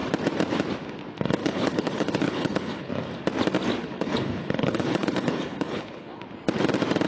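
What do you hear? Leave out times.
Aerial fireworks display.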